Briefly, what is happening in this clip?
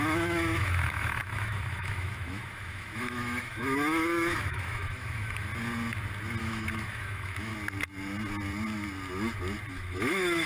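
Dirt bike engine revving hard and easing off again and again as the rider opens and closes the throttle.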